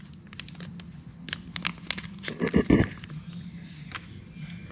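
Small plastic bearing packet crinkling and crackling as it is handled, a run of quick sharp crackles with a louder cluster about three seconds in, then quieter.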